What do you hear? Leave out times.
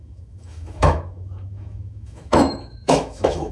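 Bo-shuriken (Japanese throwing spikes) thrown one after another and striking a wooden target board.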